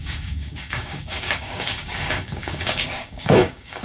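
Packaging rustling and scraping as a tightly wrapped bottle is worked out of its box. Near the end, a loud, short strained grunt of effort, followed by a shorter one.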